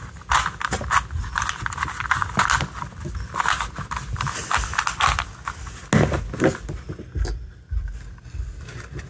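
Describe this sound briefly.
Plastic 3x3 Rubik's Cube being turned quickly by hand.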